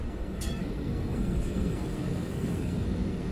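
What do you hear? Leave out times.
Passenger train running, heard from inside a compartment: a steady low rumble of the wheels on the track that slowly grows louder.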